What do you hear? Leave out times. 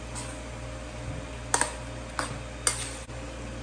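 A metal spoon clinking and scraping against a stainless steel mixing bowl and a glass baking dish as a wet bread pudding mixture is stirred and scraped out. The clinks come as scattered taps.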